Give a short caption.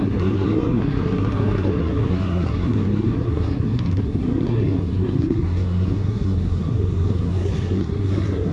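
Four-stroke pit bike engine running steadily as the bike is ridden along a rough dirt track, heard close up from the rider's own machine.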